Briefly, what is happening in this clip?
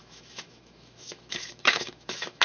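A deck of tarot cards being shuffled by hand.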